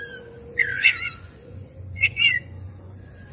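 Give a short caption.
Oriental magpie-robin singing.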